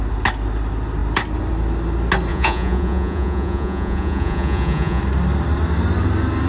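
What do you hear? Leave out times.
Heavy diesel dump truck engines running.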